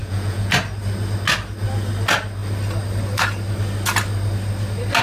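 Heavy forged butcher's axe chopping along the backbone and ribs of a beef carcass: seven sharp chops, about one every three-quarters of a second, over a steady low hum.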